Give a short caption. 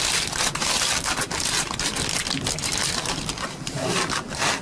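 Aluminium foil crinkling and crumpling in the hands as a hole is torn in it and it is pressed back around a cell phone.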